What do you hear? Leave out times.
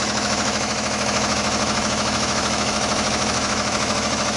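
Diesel engine of a 30 kVA generator set running steadily under electrical load.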